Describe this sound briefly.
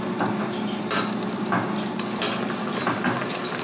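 Metal ladle clinking against the rim and side of an aluminium pot again and again as a fish head simmering in sauce is basted.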